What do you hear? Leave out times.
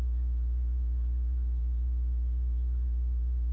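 Steady electrical mains hum with a stack of overtones, unchanging throughout.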